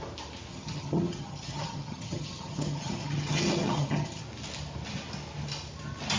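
Mice scrabbling and scratching about on a cardboard lid, with scattered light taps and a few sharper knocks, the loudest about three and a half seconds in and another near the end, over a faint low hum.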